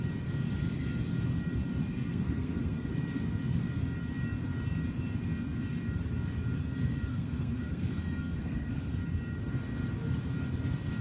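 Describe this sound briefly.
Freight train of autorack cars rolling past.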